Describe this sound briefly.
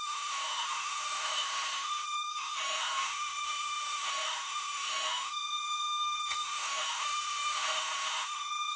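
Milling machine running an end mill through a copper plate, milling out the center slot of a tsuba.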